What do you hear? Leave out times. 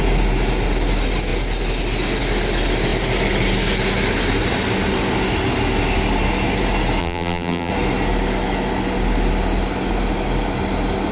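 South Western Railway Class 159 diesel multiple units on the move.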